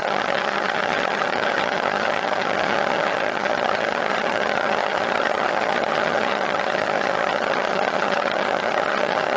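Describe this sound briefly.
Engine and road noise of a vehicle cruising steadily, heard on board, with an even drone that does not change in pitch or level.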